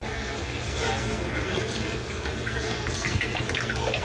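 Cooking oil being poured from a large plastic bottle into a metal pot, a steady liquid pour.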